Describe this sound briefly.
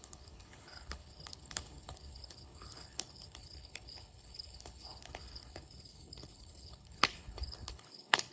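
Wood fire in a fire pit crackling, with scattered sharp pops, over a steady high-pitched insect drone.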